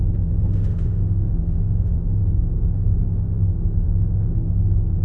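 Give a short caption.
Low, steady rumble of vehicle engines idling with a steady hum.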